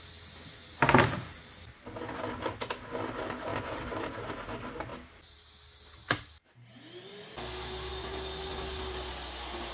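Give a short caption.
Boards being handled.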